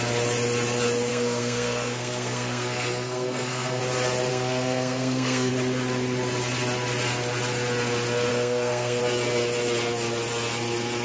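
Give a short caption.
Engine on a horse-drawn forecart driving a New Holland 717 forage harvester, running steadily under load as it chops corn and blows the chopped silage into a wagon.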